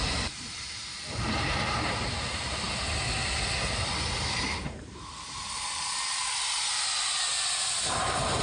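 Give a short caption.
A sea blowhole in lava rock hissing and whooshing as surf forces air and spray up through the hole, mixed with crashing surf.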